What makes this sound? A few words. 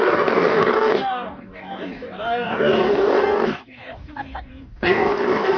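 camel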